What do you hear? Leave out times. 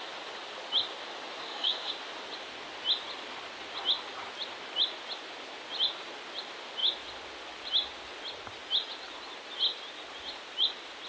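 A small bird calling over and over.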